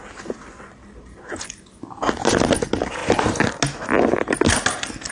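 Handling noise from a phone being picked up and moved: a couple of seconds of faint noise, then a loud stretch of close rubbing, crackling and clicks against the microphone.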